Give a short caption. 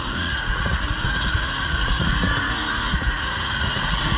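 1983 Yamaha IT 250's two-stroke single-cylinder engine being ridden hard, its revs climbing and dropping over and over.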